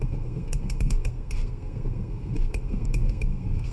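Pen writing on paper: a scatter of faint, short clicks and taps as the strokes go down, with a sharper tap near the end.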